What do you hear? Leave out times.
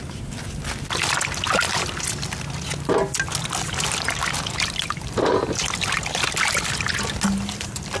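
Water being poured and splashing.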